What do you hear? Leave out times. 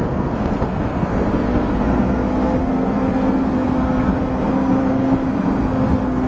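Off-road vehicle's engine running under steady load, heard from on board, over a constant rumble of rough ground.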